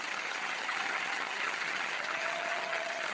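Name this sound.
crowd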